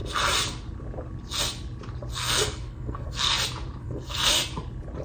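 A person gulping a drink from a plastic cup, taking big swallows with a short noisy gulp about once a second.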